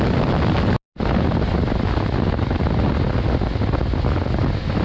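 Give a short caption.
Wind rushing over an action camera's microphone on a moving adventure motorcycle, mixed with the bike's engine and road noise.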